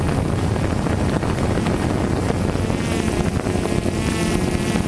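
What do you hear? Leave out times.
Quadcopter drone's propellers and motors buzzing steadily and loudly, heard close up from the drone itself. Its whine shifts up and down in pitch several times as the drone changes speed while manoeuvring.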